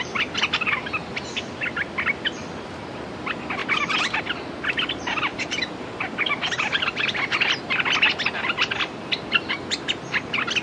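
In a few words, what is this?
bulbul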